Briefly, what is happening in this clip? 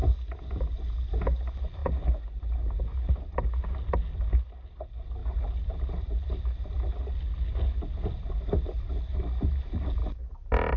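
Outrigger sailing canoe moving fast through chop: wind rumbling on the camera microphone and water rushing and splashing along the hull, with frequent knocks.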